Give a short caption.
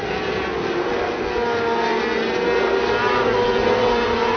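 Winged 600cc micro sprint cars' motorcycle engines running at speed as they circle a dirt oval. It is a steady engine note that rises and falls a little as the cars work through the turns.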